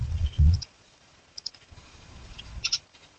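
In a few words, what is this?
keyboard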